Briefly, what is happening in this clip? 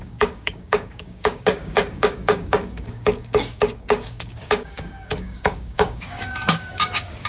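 Knife chopping food on a wooden cutting board.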